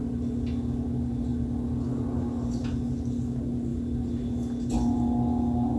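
A steady low hum with a few faint, soft ticks as paper strips are handled on a wooden table. About five seconds in, a second, higher steady tone joins the hum.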